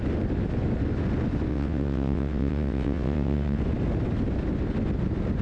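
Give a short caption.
Wind buffeting a GoPro Hero 10 action camera's microphone on a moving BMW R 1150 R motorcycle: a steady low rush, with the bike's boxer-twin engine running underneath.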